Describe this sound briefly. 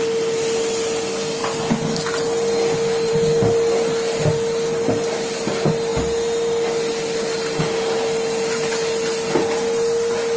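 Henry vacuum cleaner running with a steady whine over a hiss, with a few scattered knocks as the hose and wand are handled.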